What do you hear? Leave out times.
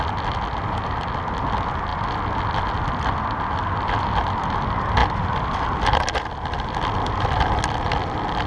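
Riding noise from a fixed-gear bicycle heard through a camera mounted on the bike: a steady rumble of tyres on concrete and asphalt with wind on the microphone, and frequent small clicks and rattles from the bike over bumps.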